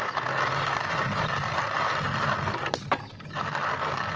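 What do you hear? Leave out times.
Kalita hand-cranked coffee mill grinding coffee beans: a steady, gritty crunching from the burr with a few brief breaks.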